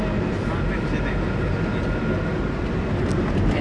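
Steady low rumble of road and engine noise inside a car's cabin while cruising at highway speed.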